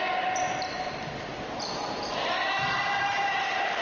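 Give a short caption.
A basketball being dribbled on a wooden gym floor, its bounces echoing in a large sports hall, with players' voices calling out during play.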